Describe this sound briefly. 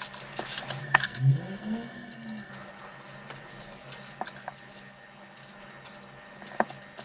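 Handling noise of small parts: light irregular clicks and taps of a copper-wound stator coil and a plastic fan hub being handled and fitted together.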